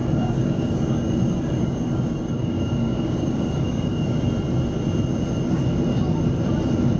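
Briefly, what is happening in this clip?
Cabin noise of a Boeing 777 on descent, heard from a window seat beside its General Electric GE90-85B turbofan.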